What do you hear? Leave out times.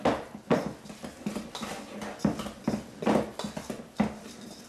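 Spoons stirring in mixing bowls: irregular sharp clinks and knocks of the utensils against the bowls, with scraping in between, as a dry mix of flour and rolled oats and a creamed batter are stirred.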